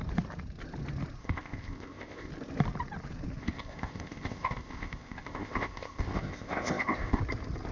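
Mountain bike riding over a rocky trail: tyres and frame rattling and knocking on stone over a low rumble, with a scatter of short high chirps in the second half.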